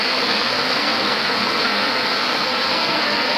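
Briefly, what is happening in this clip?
Steady, even hiss of room background noise.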